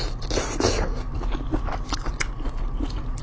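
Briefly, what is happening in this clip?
Close-miked eating of whole shrimp in a chili marinade: wet biting, sucking and chewing, with crunching of the shells, coming in irregular clusters of clicks and smacks.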